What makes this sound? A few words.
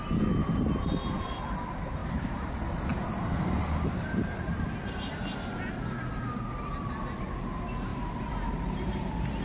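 siren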